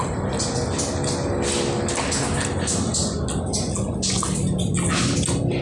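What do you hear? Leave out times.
Close-up wet eating sounds of a person chewing milkfish paksiw and rice.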